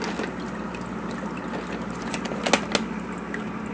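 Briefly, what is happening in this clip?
Aqueon hang-on-back aquarium filter running: a steady trickle and splash of water pouring from its outflow into the tank, with the surface bubbling.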